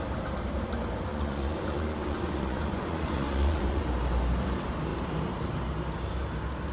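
Steady low background rumble, swelling a little about three and a half seconds in.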